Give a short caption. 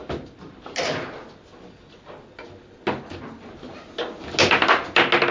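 Table football in play: the ball is struck by the rod-mounted player figures and knocks against the table walls, and the rods clack. The result is an irregular run of sharp knocks and bangs, some with a short ringing tail, with brief pauses between rallies.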